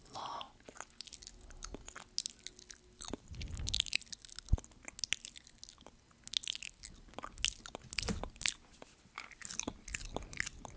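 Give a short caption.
Close-miked wet mouth sounds of ASMR "ear eating".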